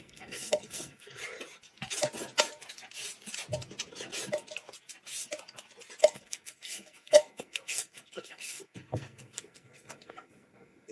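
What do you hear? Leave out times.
Close-up eating sounds: chewing and mouth noises mixed with irregular small clicks and taps of chopsticks and dishes, as rice with braised pork is eaten.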